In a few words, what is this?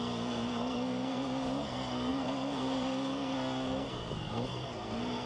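motorcycle engine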